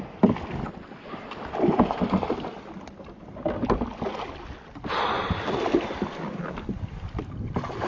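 Water splashing as a hooked bass thrashes at the surface beside a kayak and is scooped into a landing net, with a big splash about four and a half seconds in. A few short knocks come from gear against the hull.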